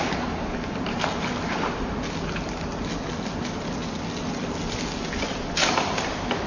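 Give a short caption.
Cardboard box and a bundled USB cable being handled: scattered light knocks and rustles.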